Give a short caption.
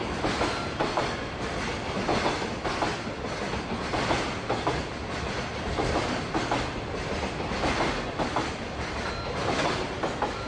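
Container freight train wagons rolling steadily past: a continuous rumble of steel wheels on rail with a dense run of wheel knocks.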